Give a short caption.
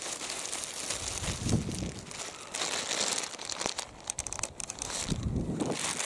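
Wind buffeting a handheld camera's microphone, a rough, uneven rushing with a few dull low thumps, mixed with rustling as the camera is handled and turned round.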